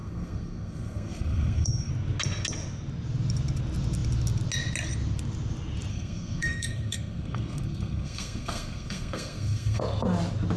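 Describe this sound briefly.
Spoon and small glass bowl knocking together as soft butter is scooped in: scattered sharp clinks, several with a brief glassy ring, over a steady low hum.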